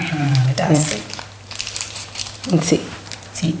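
Brief bits of women's speech, with short crinkling and handling noises in the pauses between them.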